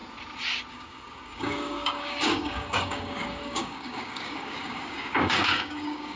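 Three-block concrete block making machine cycling: a motor whine holds for about two seconds with several sharp metal clanks over it, then a short loud rush of noise near the end.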